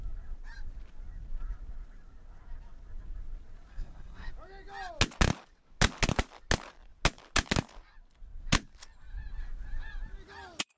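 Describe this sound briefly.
A large flock of snow geese calling overhead, with wind rumble on the microphone.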